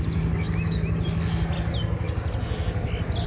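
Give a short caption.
A motor engine running steadily.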